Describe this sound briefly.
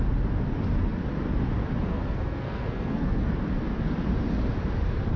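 Wind rumbling on an exposed microphone, a steady low noise with the hum of slow-moving traffic under it.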